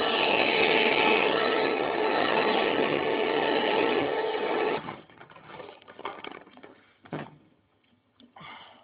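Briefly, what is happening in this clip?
Ryobi cordless hand vacuum running with a steady whine, sucking up debris from carpet.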